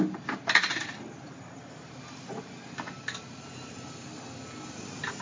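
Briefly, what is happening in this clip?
Kitchen clatter: scattered clinks and knocks of containers, lids and utensils being handled and set down while spices are added to a dish.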